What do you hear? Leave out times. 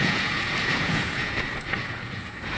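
Wind buffeting the microphone of a bike-mounted action camera while riding, over a low road rumble.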